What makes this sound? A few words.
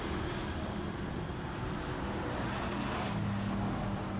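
engine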